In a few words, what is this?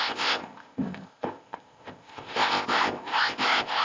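hand saw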